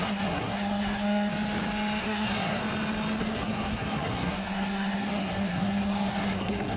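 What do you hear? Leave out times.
100cc two-stroke go-kart engine running hard at high revs, heard from onboard.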